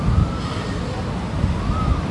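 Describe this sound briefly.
Wind buffeting a phone's microphone: an uneven low rumble with a thin hiss above it.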